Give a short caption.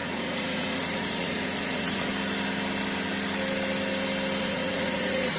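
A workshop power tool running steadily.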